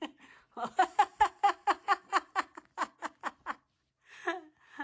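A woman laughing, a run of quick, even "ha" pulses for about three seconds, with a short voiced sound or two near the end.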